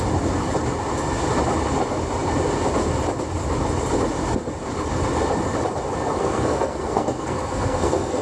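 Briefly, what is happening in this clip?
Kotoden 3000 class car No. 300, a vintage electric railcar with nose-suspended traction motors, coasting with the power off: a steady rumble and clatter of its wheels and running gear on the track.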